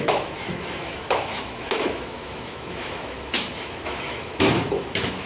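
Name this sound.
dough cutting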